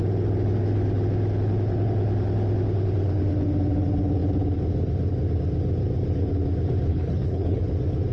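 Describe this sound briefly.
Hallett long-deck flatbottom boat's engine running loud and steady under way, its pitch dropping and rising a few times as the throttle changes.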